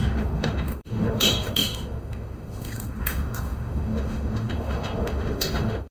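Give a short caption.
Chewing with scattered sharp clinks of metal cutlery against a plate.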